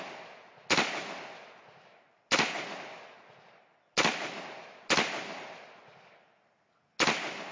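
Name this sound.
rifle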